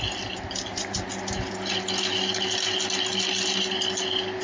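Wire whisk stirring a thin mango juice and starch mixture in a metal saucepan, its wires making quick light clicks against the pot. A steady low hum runs underneath.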